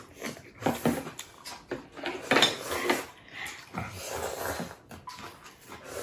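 Close-miked eating of ramen: irregular bursts of chewing and slurping, with utensils now and then clinking against the bowls.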